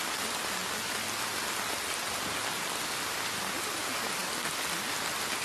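Steady recorded rain: an even hiss with a light patter of drops, used as the masking layer of a subliminal affirmation track.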